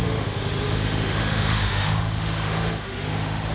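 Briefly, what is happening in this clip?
Side-by-side UTV engine revving hard under load as it drives up sand dunes, its pitch climbing and dropping with the throttle.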